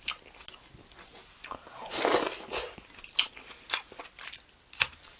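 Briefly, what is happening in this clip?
Close-miked mouth sounds of a man eating rice and curry by hand: steady chewing with many quick, sharp, crunchy clicks, including bites of raw cucumber.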